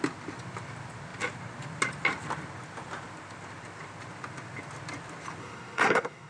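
Handling sounds of a printed circuit board on a workbench: a few light clicks and taps, then two louder short knocks about six seconds in, a second or less apart.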